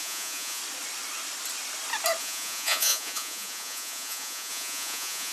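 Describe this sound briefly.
Chrome steel bar clinking and knocking against the steel excavator bracket and washers as it is handled and slid into the pin holes. It makes a handful of sharp metal clinks.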